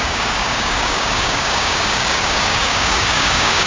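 Steady, even hiss of a breeze moving through trees and grass, with one short click just after the start.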